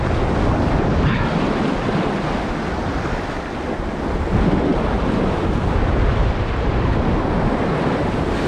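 Sea waves surging and breaking over rocks, with wind buffeting the microphone.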